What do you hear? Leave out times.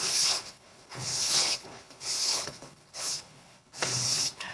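Sponge scrubbing caked mud off the bottom of a washing machine tub.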